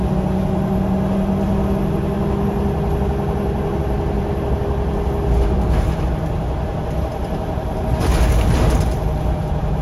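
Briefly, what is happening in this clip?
Scania L94UB city bus heard from inside the passenger saloon on the move: its diesel engine and drivetrain run with a steady rumble.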